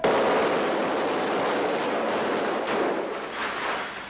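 A rapid volley of squib charges and glass poppers going off, with tempered display-case glass shattering. It starts abruptly with a sharp bang and keeps up as a dense, continuous crackle for about three and a half seconds, easing off near the end.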